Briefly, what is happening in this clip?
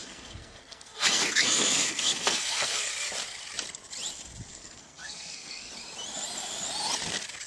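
ARRMA Kraton 6S RC truck's brushless electric motor and gear drive whining high-pitched, rising and falling in pitch with the throttle, in several hard runs with short quieter gaps between them.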